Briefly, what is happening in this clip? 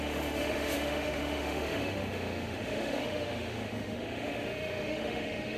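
Yamaha Grizzly 450 ATV's single-cylinder engine running on a dirt trail under changing throttle, its pitch stepping up and down.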